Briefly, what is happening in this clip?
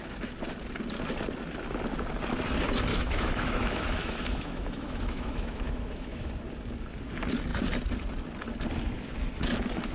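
Mountain bike riding over a dirt trail: steady tyre and ground rumble.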